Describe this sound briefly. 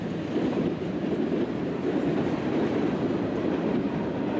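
Mixed freight train's cars (tank cars, covered hoppers, coil cars) passing close by: a steady loud noise of steel wheels on rail, with wheels clicking over the rail joints.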